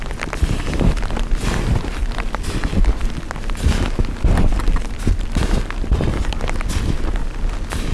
light rain, umbrella, drops, snow, steps, spoken words ...
Maribor, Slovenia, 24 February 2013